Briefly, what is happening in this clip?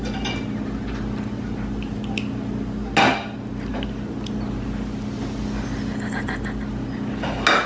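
Kitchen noises.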